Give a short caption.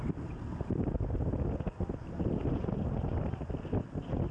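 Loud wind rush buffeting the microphone of a camera on a bicycle racing at about 29 mph, rising and falling unevenly.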